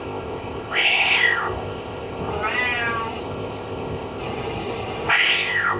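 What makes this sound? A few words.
cat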